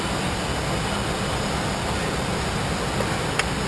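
Steady rushing noise inside a private jet's cockpit in flight, with a couple of short clicks about three and a half seconds in.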